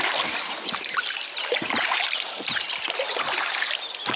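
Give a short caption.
Small boat being moved by hand through water.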